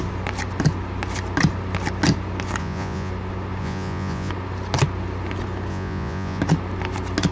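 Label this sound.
trading cards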